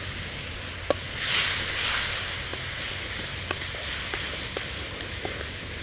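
Chili, garlic, palm sugar and tamarind sauce sizzling in hot oil in a wok as it is stirred with a wooden spatula. The sizzle swells louder for about a second, around one and a half seconds in, with a few sharp clicks scattered through.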